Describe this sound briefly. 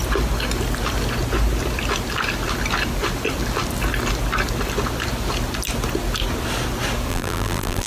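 Close-up chewing and crunching of mouthfuls of kimchi pancake with shrimp, heard as a run of irregular, crisp little crackles and clicks.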